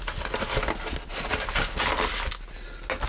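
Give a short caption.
Plastic courier envelope being opened and its contents handled: irregular crinkling and rustling of plastic and paper, with tearing.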